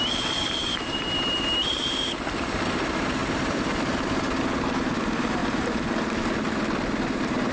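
Shrill steam whistle on a miniature steam engine, blown twice in quick succession, each blast jumping up a step in pitch. Under it, miniature steam traction engines and a steam roller run steadily as they drive slowly past.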